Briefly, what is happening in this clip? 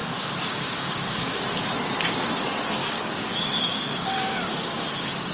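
A steady, unbroken high-pitched insect drone, with a few faint, short bird calls scattered through it.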